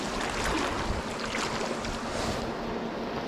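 Shallow stream water running over stones, with wind buffeting the microphone and a few brief louder rushes.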